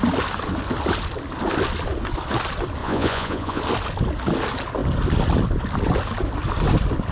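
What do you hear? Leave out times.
Footsteps wading through shallow floodwater on a paved road, each step a splash in a steady walking rhythm, with wind rumbling on the microphone.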